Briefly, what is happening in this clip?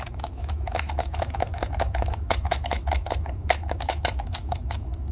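Buttons of a Nintendo Switch Pro Controller pressed over and over in quick succession: a dense, irregular run of small plastic clicks.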